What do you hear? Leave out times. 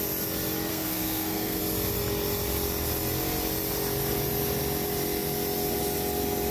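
Air-fed paint spray gun hissing steadily as it sprays paint onto metal, over the steady drone of a motor supplying the air.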